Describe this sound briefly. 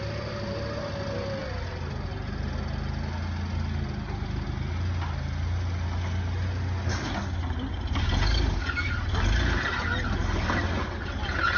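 An off-road 4x4's engine running at low revs as it crawls over sand and rock.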